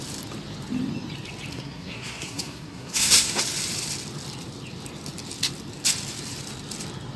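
Rustling and scraping of dry debris and decayed coffin lining being sifted by hand, in short bursts, the longest about three seconds in, over a steady outdoor hiss.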